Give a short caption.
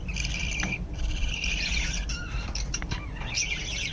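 Budgerigars chirping: a dense, high-pitched chatter of many short calls.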